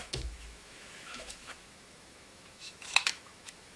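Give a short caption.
A covered utility knife slitting the packing tape on a small cardboard box, in several bursts of scraping and cutting with short pauses between.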